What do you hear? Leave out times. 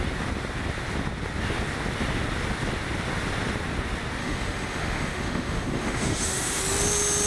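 Wind rushing over the onboard camera of a radio-controlled plane in flight.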